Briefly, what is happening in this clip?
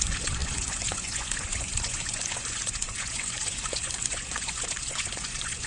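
Water trickling and pouring steadily, with a thin, steady high-pitched whine in the background.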